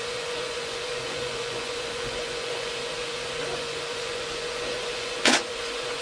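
Steady whirring hiss with a constant hum tone from the running off-grid inverter and its power-room equipment. A single sharp click comes about five seconds in as the hex key works the breaker terminal.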